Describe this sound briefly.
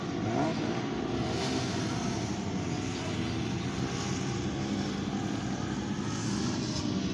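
Sport motorcycle engines revving and passing by as riders do wheelies. The pitch keeps climbing and dropping with the throttle.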